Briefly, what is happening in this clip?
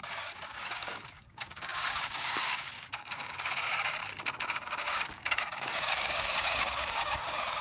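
Gravel crunching and clattering under the wheels of a homemade RC snowmobile driving over loose stones, in stop-start runs with short breaks.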